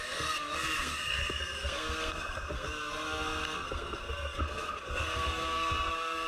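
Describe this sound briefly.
Small 50cc dirt bike engines revving up and down again and again.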